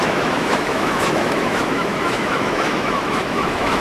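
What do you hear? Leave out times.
Ocean waves washing onto a sandy shore.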